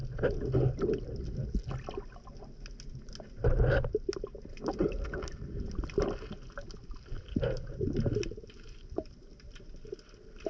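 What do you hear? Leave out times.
Water sloshing and splashing around a small boat at a fish pen, broken by irregular knocks and thuds.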